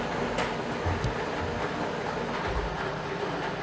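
Lottery drawing machine mixing numbered balls: a steady rattle with a few faint ticks.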